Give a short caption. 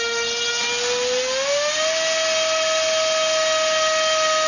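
NTM PropDrive 3536 1800kv brushless outrunner motor spinning a 7x6 electric propeller in two throttle bursts, a strong whine with many overtones.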